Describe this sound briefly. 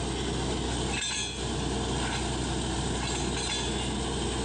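Truck-mounted borewell drilling rig with an ELGi air compressor running at work: a steady heavy drone from its engine and compressor, with irregular metallic clinks and knocks from the drill rods and rig.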